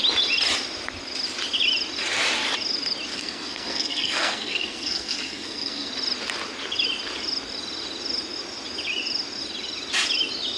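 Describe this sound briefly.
Sand being shovelled by hand into a dump truck.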